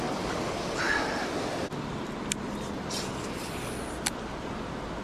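Steady rushing noise of a river's flowing current, with wind on the microphone. A faint low hum comes in about halfway through, and there are two sharp clicks.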